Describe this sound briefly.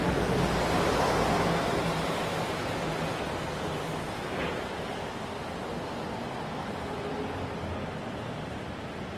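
Wet city street.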